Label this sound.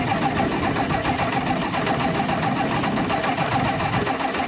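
truck starter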